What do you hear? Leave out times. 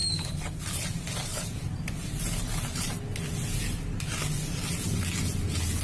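Whisk scraping and rubbing through granulated sugar and oil in a mixing bowl, in quick repeated strokes against the bowl.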